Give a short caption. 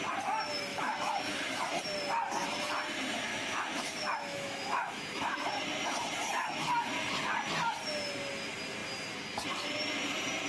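A canister vacuum cleaner runs with its motor whine slowly wavering up and down in pitch while a boxer bites at the hose nozzle. Over it, dogs bark and yip excitedly many times in quick succession.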